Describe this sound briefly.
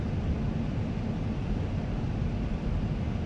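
A car driving, heard from inside the cabin: a steady low rumble of engine and tyres on the road, with no change in pace.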